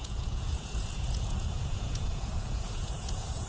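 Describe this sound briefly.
Spinning fishing reel being cranked steadily to retrieve the line, a faint mechanical whir under a low steady rumble.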